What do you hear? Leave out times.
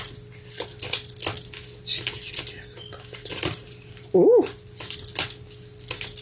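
A tarot deck being shuffled by hand.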